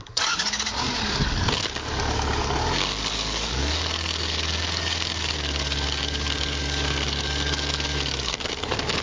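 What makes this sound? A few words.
motorcycle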